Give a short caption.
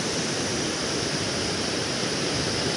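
Muddy floodwater pouring through a dam's open radial spillway gates and down the concrete spillway chute: a steady, loud rush of water. The dam is releasing floodwater after heavy typhoon rains.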